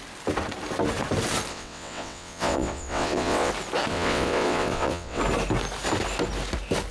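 Rustling of sack fabric and irregular knocks of wooden poles as a stretcher bed made of sacks threaded on two poles is handled and set onto a pole frame.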